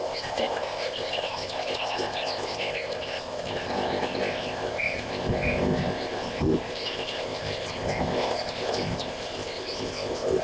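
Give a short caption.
Elephants wading and splashing in a waterhole.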